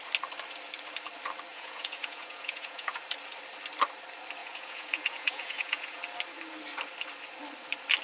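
Small Phillips screwdriver turning screws into an iMac G4's metal base plate: a run of faint, irregular clicks and ticks.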